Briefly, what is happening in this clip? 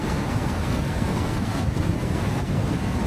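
Steady wind and tyre noise of a car travelling along the highway, a low, even rush that does not change.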